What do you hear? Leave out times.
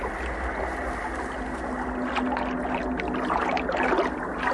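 Underwater ambience: a steady gurgling wash of water.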